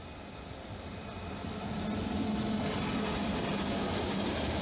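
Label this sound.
freight train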